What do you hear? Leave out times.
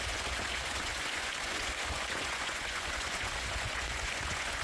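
Steady rain falling on plastic sheeting stretched over a roof, many separate drop hits over an even hiss, with a low rumble underneath.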